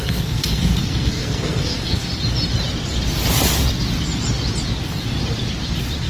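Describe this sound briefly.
Outdoor ambience beside a stream: small birds chirping over a low steady rumble, with a few faint clicks.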